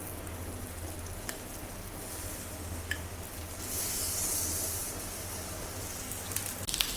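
Whole rice-flour-dredged red snapper sizzling in hot oil on a flat tawa as the fish are laid in. The hiss swells partway through and turns to sharper crackling spatters near the end.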